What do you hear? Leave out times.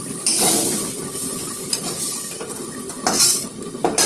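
Lidded wok of meat curry cooking on a gas stove with a steady sizzle.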